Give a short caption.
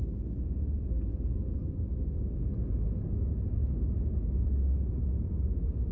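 Cabin noise of a jet airliner rolling down the runway after landing, heard from a seat by the wing: a loud, steady low rumble with engine hum.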